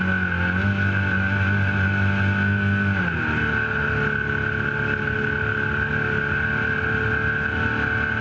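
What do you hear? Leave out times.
Trophylite off-road race truck's engine running hard at speed.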